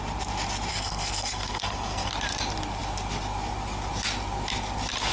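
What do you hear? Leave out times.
Pastel pencil on Pastelmat paper: faint scratchy strokes over a steady background hum.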